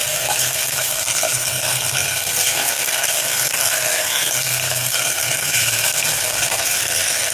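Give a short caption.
Battered chicken pieces deep-frying in hot oil in an aluminium pot: a steady sizzling hiss with small crackles.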